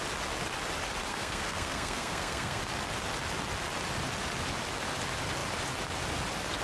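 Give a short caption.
Heavy rain falling steadily on banana and palm leaves: a loud, even hiss.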